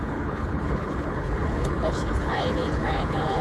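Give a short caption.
Steady road and engine noise inside a moving car's cabin.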